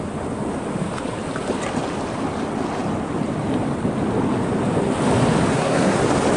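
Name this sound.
ocean waves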